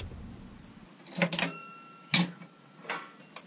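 Small metal parts clinking against a metal parts tray on a workbench: about four sharp knocks, two of them leaving a short ringing tone.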